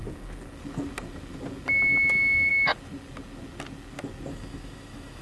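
A single steady high beep about a second long, some one and a half seconds in, with a click as it starts and stops, heard over a railroad radio scanner. Under it is a low steady rumble of the moving passenger train.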